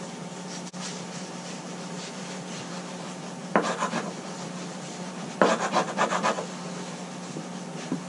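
Sharpened wooden scraper scraping solvent-softened traction-mat glue off a jet ski's gel-coat deck, in three short bouts of quick strokes, over a steady low hum.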